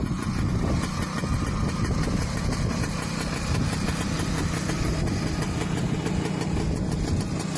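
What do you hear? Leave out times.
1973 Snowbug Superbug snowmobile's small engine idling steadily, briefly louder a few times.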